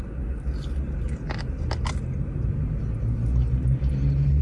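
A person biting into and chewing a chicken wing, with a few short crisp clicks of the bite, over a low steady hum.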